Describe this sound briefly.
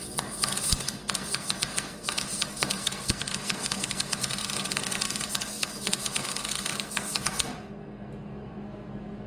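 A steady hum.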